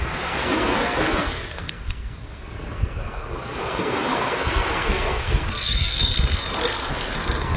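Wind buffeting the microphone over small waves washing on a sandy beach, with gusts near the end. A brief high whirr comes about five and a half seconds in.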